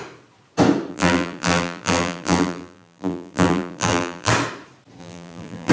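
Mallet striking a bench chisel, chopping out mortise waste in solid cherry: about a dozen sharp knocks, roughly two a second, with a short pause near the end.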